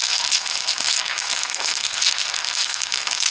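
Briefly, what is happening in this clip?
Small campfire of dry twigs and pine needles crackling steadily.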